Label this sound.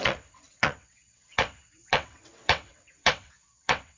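hammer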